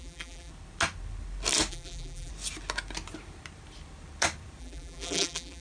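Lenormand cards being laid out on a table: about five separate sharp snaps and taps, the loudest about one and a half seconds in, with quiet between.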